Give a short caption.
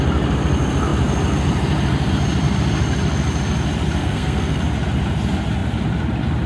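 Pakistan Railways passenger train hauled by an RGE20 diesel locomotive pulling slowly out of the station: a steady diesel engine drone under the rumble of the power van and coaches rolling past on the rails.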